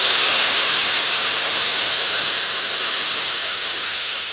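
Water poured into a wok of hot oil and fried vegetables, hissing loudly as it hits the hot oil and turns to steam. The hiss starts suddenly and slowly dies down as the pan cools.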